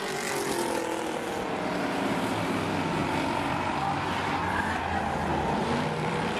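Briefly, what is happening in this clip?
Several demolition race cars' engines running hard around a short oval, their pitch rising and falling as they rev, with tyres squealing as cars slide through the turn.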